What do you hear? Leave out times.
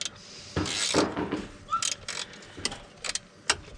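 Hand socket ratchet clicking in short, irregular runs as bolts are snugged down, with some scraping and handling of metal parts.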